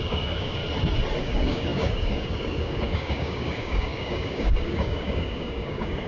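Greater Anglia Class 720 electric multiple unit running into the platform: a steady rumble of wheels on rail with a faint steady high whine. There is a low thump about half a second in and a louder one about four and a half seconds in.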